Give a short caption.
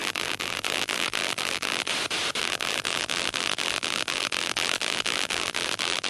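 SP7 spirit box sweeping the radio band.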